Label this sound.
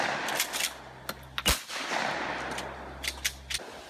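shotgun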